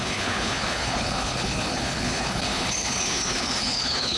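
Mori Seiki CNC vertical machining centre running with a steady hiss of machine noise and coolant spray. Over the last two seconds its spindle whine falls steadily in pitch as the spindle slows down after the cut.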